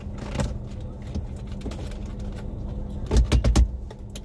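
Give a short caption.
Wires and plastic dash parts being handled inside a car's dashboard: a few sharp clicks and knocks.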